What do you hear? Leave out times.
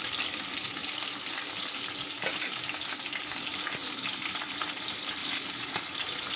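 Chicken leg pieces shallow-frying in a little oil in a kadai, sizzling and crackling steadily.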